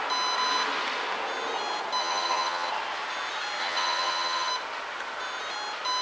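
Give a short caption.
Brushless ESC programming beeps sounded through the motor.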